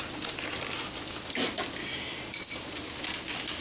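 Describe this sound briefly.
Scattered light rustles, taps and clicks of small objects being handled.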